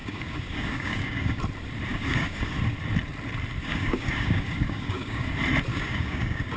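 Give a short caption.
Stand-up paddle strokes.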